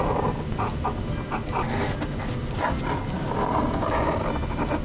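Fineliner pen scratching on sketchbook paper in short, irregular strokes, inking fuzzy fur texture.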